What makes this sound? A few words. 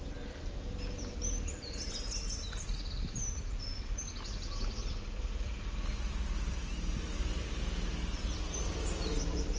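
birds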